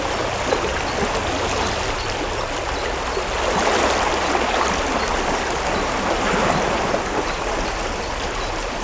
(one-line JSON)
{"title": "Court-St.-Étienne, Belgique - Flood", "date": "2016-06-08 07:05:00", "description": "The city was flooded during the night, because of a very big storm in the city of Genappe. On the morning, waves are irregular and powerful in the river.", "latitude": "50.65", "longitude": "4.56", "altitude": "62", "timezone": "Europe/Brussels"}